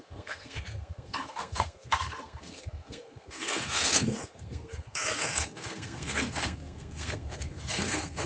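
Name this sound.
styrofoam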